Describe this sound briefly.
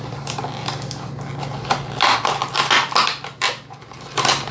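A cardboard-and-plastic blister package for die-cast cars being ripped open by hand.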